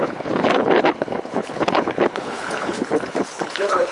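Gusty wind buffeting the camera microphone, with voices of people in the street.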